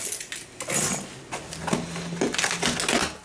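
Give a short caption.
A key dragged through packing tape on a cardboard box.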